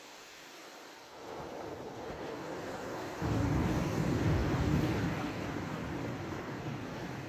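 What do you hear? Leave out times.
Surf breaking and washing on a shingle beach, swelling and fading, with wind buffeting the microphone.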